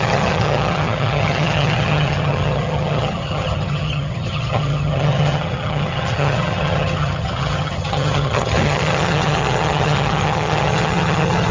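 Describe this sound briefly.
Kubota L5018 SP tractor's four-cylinder direct-injection diesel engine running steadily under load while pulling a six-disc plough through the soil.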